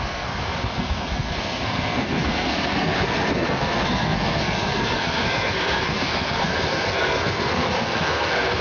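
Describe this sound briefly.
ChS2 electric locomotive and its train of passenger coaches passing at speed: a loud, steady rumble of wheels running on the rails.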